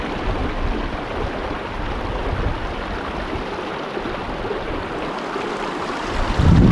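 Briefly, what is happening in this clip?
Small mountain stream running steadily over rocks, with a few low, short thumps scattered through it.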